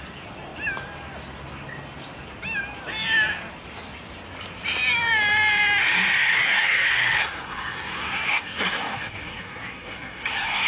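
Cats meowing: a few short meows, then a long wavering meow about four and a half seconds in, and another wavering meow near the end. A single sharp click comes about eight and a half seconds in.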